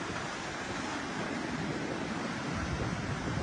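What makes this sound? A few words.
flood water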